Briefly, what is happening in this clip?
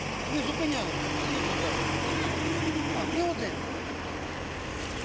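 Street traffic: truck engines running steadily as lorries pass along the road. Faint voices can be heard underneath.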